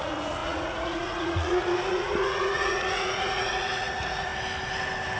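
Twin electric motors and propellers of a 63-inch P-38 Lightning RC model plane whining in flight overhead. The pitch climbs a little over the first two seconds, then holds steady.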